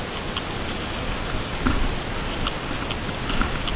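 Plastic bags worn over the hands crinkling in scattered small crackles as they rub a goat kid's coat, with a soft thump about two seconds in.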